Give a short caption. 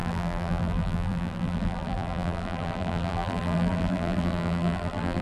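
City street traffic: a steady rumble of passing motor vehicles on a busy avenue.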